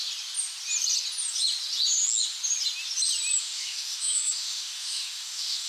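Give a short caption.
A chorus of small birds chirping and twittering over a steady outdoor hiss.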